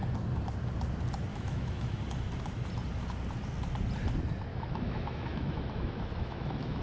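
A rope being hauled up hand over hand over a concrete bridge parapet, making a quick run of small clicks and taps. A steady low rumble lies underneath.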